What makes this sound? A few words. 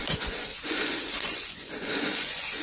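clicks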